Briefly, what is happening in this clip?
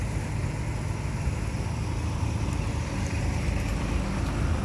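Heavy diesel engines running at an earthmoving site.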